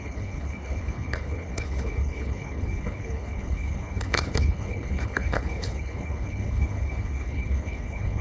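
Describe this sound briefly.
Shikra tearing at a pigeon carcass: faint, irregular clicks and ticks, about nine of them scattered through, over a steady low rumble and a thin steady high tone.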